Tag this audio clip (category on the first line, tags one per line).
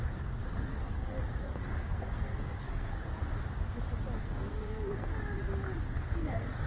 Soundscapes > Nature
soundscape
alice-holt-forest
raspberry-pi
meadow
nature
natural-soundscape
field-recording
phenological-recording